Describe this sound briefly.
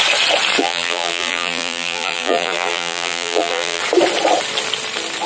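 Pieces of bhola fish sizzling as they fry in oil in a wok. A metal spatula clicks and scrapes against the pan several times as the pieces are turned and lifted out.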